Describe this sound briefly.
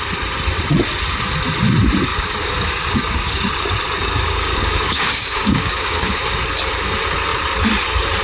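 John Deere 5405's three-cylinder diesel engine running steadily at a distance as the tractor pulls a single-tine subsoiler through the field.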